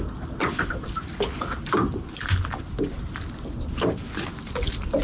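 Irregular light taps and knocks of a small whiting being handled and pressed along a measure on a fibreglass boat's gunwale, with the strongest knocks about one and a half, two and three and a half seconds in, over a low rumble.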